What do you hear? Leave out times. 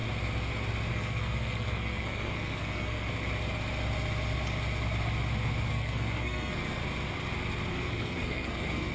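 Aircraft engine droning steadily, heard from inside the cabin of a jump aircraft.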